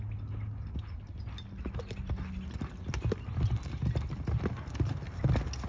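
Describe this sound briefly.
Hoofbeats of a horse loping on soft arena dirt, a run of irregular dull thuds.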